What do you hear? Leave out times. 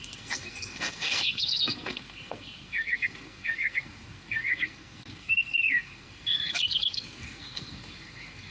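Small birds chirping in scattered short calls, with a few faint knocks between them.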